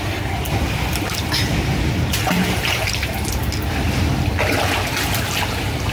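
Swimming-pool water splashing and trickling, with scattered small splashes and clicks and one louder sharp hit about two seconds in.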